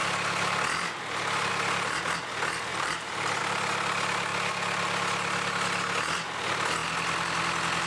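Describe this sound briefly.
John Deere 2550's three-cylinder diesel engine idling steadily with a loud clatter, running cold shortly after a cold start.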